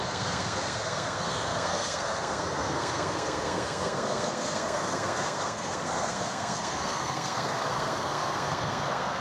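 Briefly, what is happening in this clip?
Boeing 737-800's CFM56-7B turbofan engines on landing approach.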